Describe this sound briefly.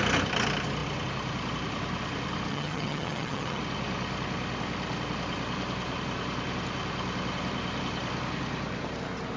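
Massey Ferguson tractor's diesel engine running steadily while the tractor drives, heard from the seat.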